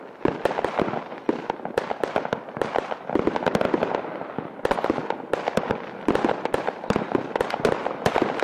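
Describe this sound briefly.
Fireworks going off in rapid, overlapping bangs and crackles.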